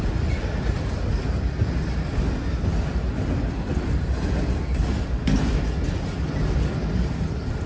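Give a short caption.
Autorack cars of a BNSF freight train rolling past close by: a steady low rumble of wheels on rail.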